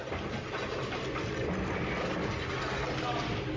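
Steady low rumble of busy restaurant background noise, with faint scattered clatter.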